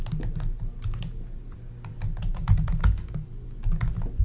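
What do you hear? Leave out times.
Typing on a computer keyboard: a run of irregular keystrokes as a name is entered into a text field.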